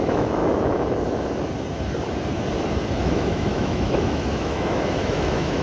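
Small waves breaking and washing up a sandy beach in a steady rush, with wind buffeting the microphone in a low, gusty rumble.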